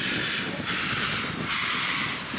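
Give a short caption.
GWR 4500-class prairie tank locomotive 4555 working under steam, its exhaust chuffing in a steady, evenly spaced beat over the hiss of open cylinder drain cocks.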